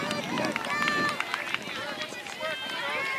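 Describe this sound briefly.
Many teenage girls' and spectators' voices calling and shouting at once across a soccer field, overlapping so that no words come through.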